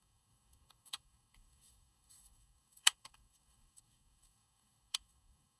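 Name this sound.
door lock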